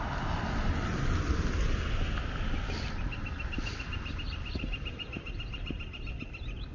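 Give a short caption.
A car passing on the street.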